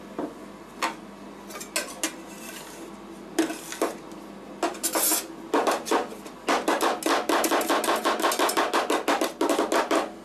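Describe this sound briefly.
Two steel spatulas chopping and scraping ice cream mixture on the frozen stainless-steel plate of a rolled-ice-cream machine as it sets. Scattered taps come first.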